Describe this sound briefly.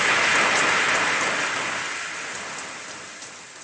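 Heavy rain with low rumbles of thunder.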